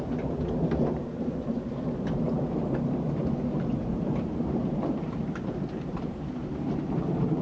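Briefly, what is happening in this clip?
Steady heavy rain during a thunderstorm, a dense hiss with scattered fine drop ticks over a low rumble that swells and fades gently.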